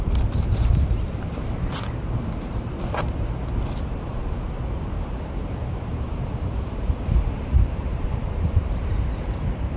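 Fingers handling earrings right against an AirPods earbud microphone: close, muffled rubbing and scraping with a couple of sharp clicks about a third of the way in, over a steady low rumble.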